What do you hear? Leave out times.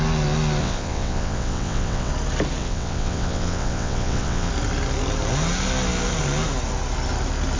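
Bucket truck's diesel engine running steadily underneath a chainsaw being revved in bursts.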